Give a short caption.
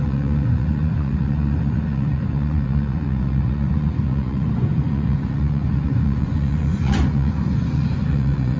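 Case CX350B excavator's diesel engine running steadily while its hydraulic boom, arm and bucket are worked, with a few sharp knocks along the way.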